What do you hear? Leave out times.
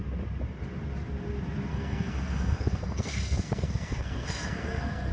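Class 180 diesel multiple unit pulling out and running close past, its underfloor Cummins diesel engines giving a loud, steady rumble that swells with bursts of hiss as the cars go by. The sound falls away as the train draws off.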